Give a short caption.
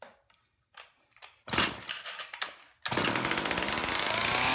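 Vintage two-stroke chainsaw being pull-started: a few short starter pulls.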